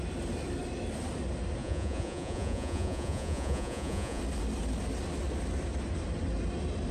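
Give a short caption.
Freight train of autorack cars rolling past close by: a steady, loud rumble and rattle of steel wheels on the rails, with now and then a faint wheel squeal.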